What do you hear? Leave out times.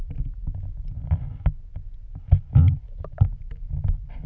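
Muffled underwater sound picked up by a submerged camera among reed stems.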